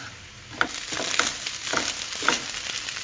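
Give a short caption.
Egg fried rice being stir-fried over low heat in a nonstick pan, a wooden spatula and chopsticks tossing and scraping the rice.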